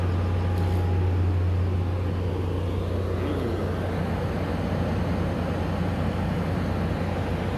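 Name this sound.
engine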